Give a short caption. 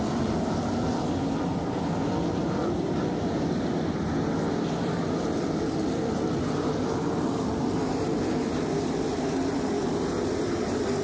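A field of winged 305 sprint cars racing on a dirt oval, their 305-cubic-inch V8 engines running together in a loud, continuous drone whose pitch wavers as the cars circle the track.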